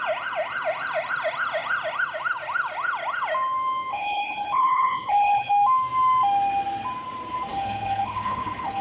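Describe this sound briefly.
Siren of a Renault Kerax GCBA 8/50 fire engine on an emergency run, growing louder as it approaches. It plays a fast warble.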